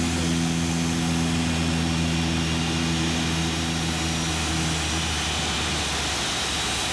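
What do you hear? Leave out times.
Gulfstream business jet's twin rear-mounted turbofan engines running at idle on the ramp.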